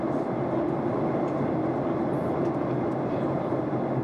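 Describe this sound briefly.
Steady cabin noise inside a Boeing 737-800 in flight: the even, unbroken hum of its CFM56 turbofan engines and the air rushing past the fuselage.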